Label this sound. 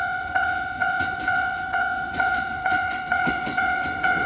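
crossing bell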